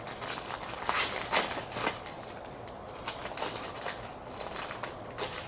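Foil wrapper of an Upper Deck Premier hockey card pack crinkling and crackling as hands tear it open, in irregular bursts of crackles. The loudest come about one to two seconds in.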